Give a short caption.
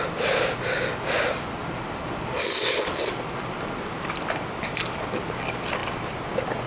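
A person eating udon noodles in a creamy, spicy kimchi sauce.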